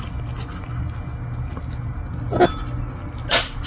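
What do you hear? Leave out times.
Steel pry bar clicking and knocking against the transmission's plastic connector plug and housing as the plug is levered out. It makes scattered light clicks.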